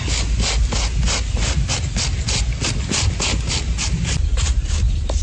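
Insects calling in an even pulsing rhythm, about three hissing pulses a second, over a low rumble.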